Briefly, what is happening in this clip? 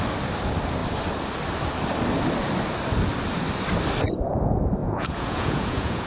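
Flooded whitewater river rushing and splashing around a kayak, with wind buffeting the microphone.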